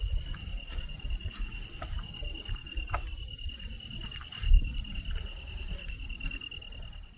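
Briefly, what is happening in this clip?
Night insects singing in a continuous chorus at two steady high pitches. Occasional soft clicks and low thumps sound underneath.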